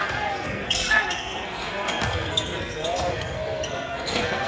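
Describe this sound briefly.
A basketball bouncing again and again on a hardwood gym floor during live play, with the voices of players and spectators in the gym.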